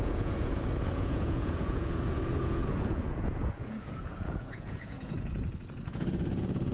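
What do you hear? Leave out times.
Birel N35 go-kart's engine running hard through a lap, heard onboard.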